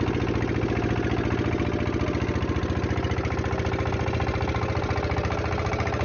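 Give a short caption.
Small boat's engine running steadily under way, a loud, even, fast pulsing over a low hum.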